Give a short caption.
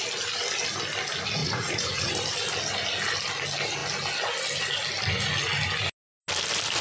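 Chicken, tomato and onion sizzling in oil in a wok: a steady frying hiss.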